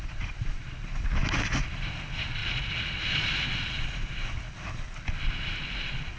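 Wind rumbling on an action camera's microphone during a fast run down a groomed snow slope, with the hiss and scrape of edges on packed snow. A brief louder scrape comes about one and a half seconds in, and a sharp knock near the end.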